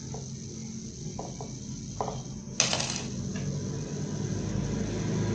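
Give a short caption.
Tools and twigs being handled on a wooden workbench.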